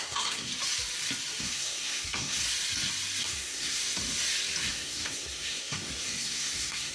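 Bean sprouts, chicken and Chinese sausage sizzling in a stainless steel wok while being stir-fried, with a steady hiss and the spatula scraping and knocking against the pan in short strokes.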